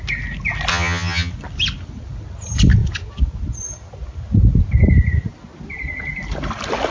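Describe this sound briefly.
A bird calling.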